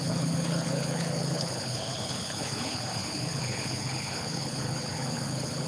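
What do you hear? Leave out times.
Steady high-pitched insect chorus, like crickets, running throughout.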